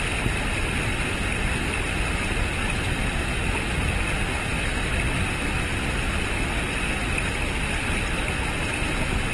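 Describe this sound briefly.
Steady rush of a shallow river flowing over a rocky bed.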